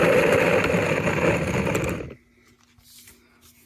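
Handheld cordless driver motor running steadily for about two seconds, then stopping abruptly.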